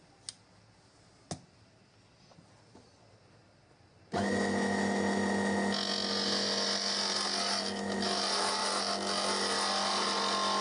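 Two short clicks, then an electric power tool switches on abruptly about four seconds in and runs steadily with a strong hum. A higher hiss grows louder about a second and a half after it starts, as the tool works the wood.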